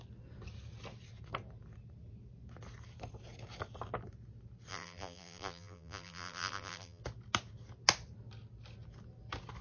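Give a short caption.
Plastic Blu-ray cases and cardboard slipcovers being handled.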